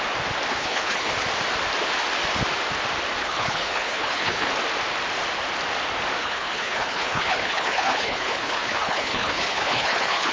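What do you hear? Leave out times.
Steady wash of wind-driven lake chop splashing against the shoreline rocks, an even hiss with no distinct strokes.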